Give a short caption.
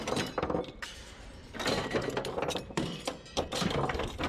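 Mixed scrap metal being thrown by hand out of a pickup truck bed onto a scrap pile: an irregular, almost continuous run of loud clanks, crashes and clattering metal.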